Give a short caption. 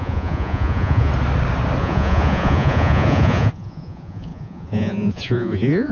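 Outdoor ambience.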